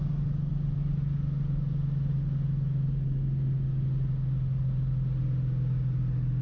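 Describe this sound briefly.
Ford Mustang GT's V8 engine running steadily under way, heard from inside the cabin as a deep, even drone.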